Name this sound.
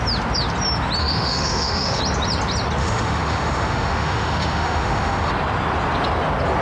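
bird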